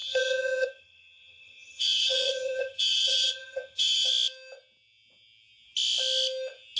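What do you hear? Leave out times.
Fire alarm system in alarm after a manual pull station is pulled. Several horns sound together.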